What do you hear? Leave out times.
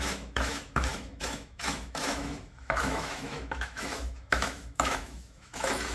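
A wet mix of white cement and marble dust being stirred by hand.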